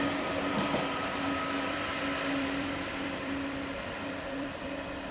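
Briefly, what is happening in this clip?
Eurostar e300 (Class 373) high-speed train running away past, its wheel and rail noise fading steadily as it recedes. A steady traction-motor whine holds on under the noise.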